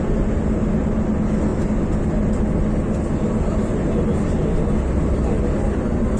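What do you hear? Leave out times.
Coach engine and road noise heard from inside the bus cab, a steady drone with a low engine hum. A few brief high gliding sounds cut through.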